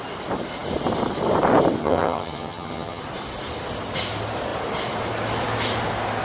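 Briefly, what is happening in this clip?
City street traffic heard from a moving bicycle. Vehicles pass close by in several loud surges between lower stretches of steady road noise.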